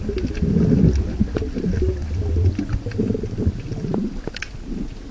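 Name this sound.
underwater water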